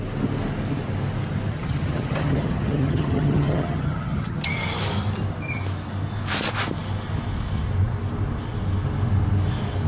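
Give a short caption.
Mitsubishi Electric passenger elevator car travelling down, a steady low hum of the ride heard inside the car.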